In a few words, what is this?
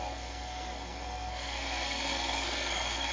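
belt grinder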